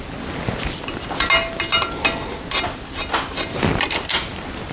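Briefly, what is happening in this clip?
Scattered small metal clicks and clinks of a screwdriver working in an electric motor's metal end bell, around its starting-switch mechanism.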